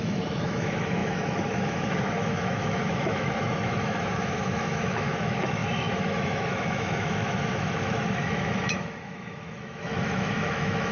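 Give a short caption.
Steady loud engine-like hum.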